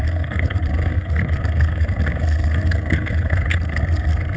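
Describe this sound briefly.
Steady loud low rumble of wind buffeting and tyre-on-asphalt noise, picked up by a GoPro camera mounted on a moving bicycle.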